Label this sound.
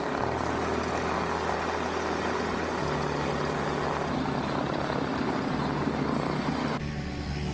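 light aircraft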